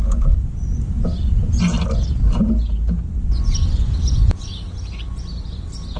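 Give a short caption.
Small songbirds chirping and twittering in quick, repeated high calls.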